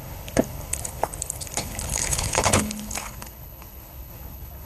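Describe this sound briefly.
A car tyre rolling slowly over asphalt and crushing plastic toys, with a low rumble under many sharp cracks and crackles of plastic giving way.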